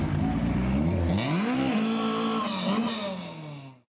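Lada 2101 rally car's four-cylinder engine revving as it pulls away, rising in pitch about one and a half seconds in, then holding and sinking as the sound fades out near the end.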